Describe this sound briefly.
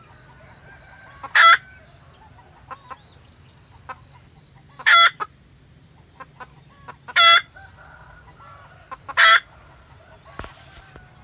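Red junglefowl hen cackling.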